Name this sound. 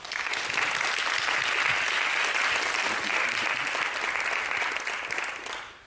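applause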